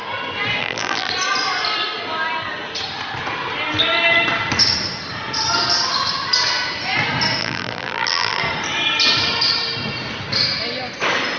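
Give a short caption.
Basketball play on a hardwood court in a large, echoing hall: the ball is dribbled and bounced in a series of sharp thuds, and sneakers squeak on the floor. Players call out to each other over it.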